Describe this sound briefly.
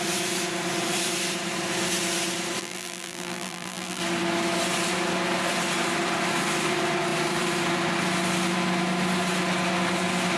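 Small floating-fish-feed production line running: the extruder, conveyors and dryer machinery give a steady motor hum with a constant drone.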